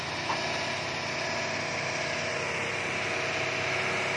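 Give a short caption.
Diesel engine of a Hitachi 200-class hydraulic excavator running steadily while the machine crawls up onto a truck bed.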